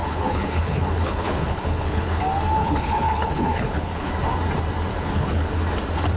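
Passenger train running at speed, heard from inside the carriage: a steady low rumble of wheels on track, with a few faint ticks. A thin high tone shows briefly at the start and again for about a second around two and a half seconds in.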